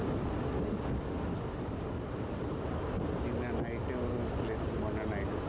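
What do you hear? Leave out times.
Moving train heard from an open carriage window: a steady, loud rumble with wind buffeting the microphone.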